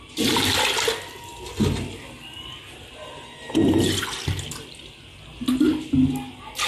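Water poured from a steel bowl into a metal pot of whole masoor lentils, splashing onto the lentils in several separate pours.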